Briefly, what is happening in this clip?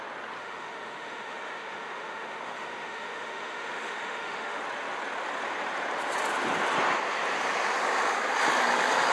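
A vintage coach pulling away fades.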